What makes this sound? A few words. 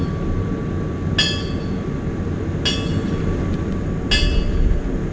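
metal clink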